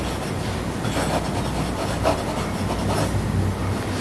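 A fountain pen's broad 1.5 mm nib scratching faintly across paper in a series of short pen strokes, over a low steady hum.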